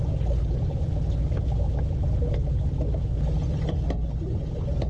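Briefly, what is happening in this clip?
Steady low mechanical hum of a motor running in the background, with a few faint clicks from screws being worked loose on the car's underside.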